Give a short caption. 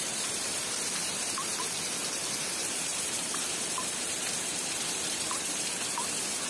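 Steady rain falling, an even hiss.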